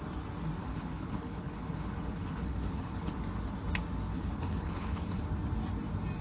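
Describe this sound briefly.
Steady low cabin rumble of a Boeing 757-232 taxiing after landing, its engines at idle and its wheels rolling on the taxiway, with a few faint ticks.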